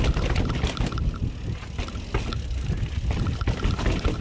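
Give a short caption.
Downhill mountain bike ridden fast over stone steps and wooden ramps: steady rushing wind on the camera's microphone, with many sharp rattles and knocks from the bike and tyres hitting the rough ground.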